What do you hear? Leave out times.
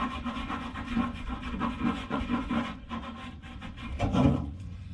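Fingers scratching and rubbing at heavy rust and sludge on the bottom of a rusted-out Ford Festiva fuel tank, inside the tank.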